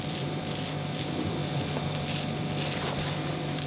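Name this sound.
straight razor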